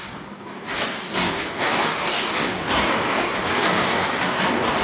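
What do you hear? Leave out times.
A large sheet of Proflex flooring underlayment membrane being unrolled, flipped and laid on a concrete floor.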